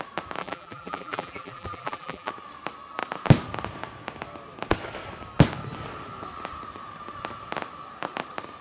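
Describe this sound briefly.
Aerial fireworks display: shells bursting overhead in a fast, uneven run of cracks and pops.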